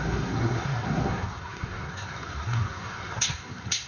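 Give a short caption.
Motorcycle engine running at low speed.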